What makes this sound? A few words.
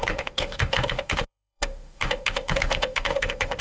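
typing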